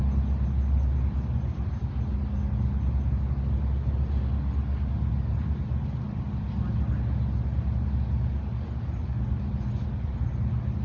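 Outdoor ambience: a steady low rumble of wind on the microphone, with insects chirping faintly.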